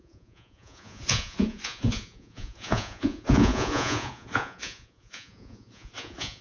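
Cardboard box being knocked and scraped as a husky paws at it with a cat scuffling inside: a run of thumps and scuffs, loudest about three and a half seconds in.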